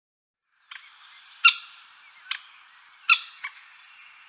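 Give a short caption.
Common moorhen calling.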